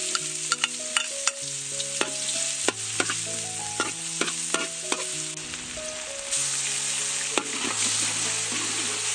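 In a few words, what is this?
frying food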